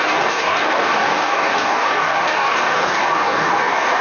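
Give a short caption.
Steady whine of a scale RC truck's electric drive motor and gears, running on without a break, with faint clicking over it.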